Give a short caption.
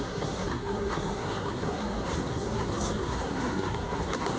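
Newborn English Mastiff puppies suckling, with soft wet clicks and smacks scattered over a steady low hum.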